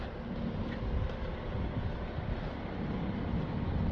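Wind buffeting the microphone: a steady, heavy low rumble with no breaks.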